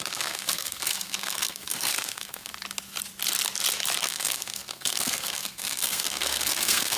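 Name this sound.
plastic bag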